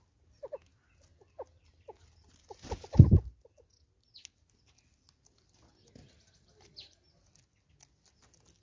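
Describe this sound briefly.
Southern yellow-billed hornbills and Smith's bush squirrels feeding at a seed jar on a wooden stump: scattered pecking, clicking and tapping, with short high bird chirps and whistled notes now and then.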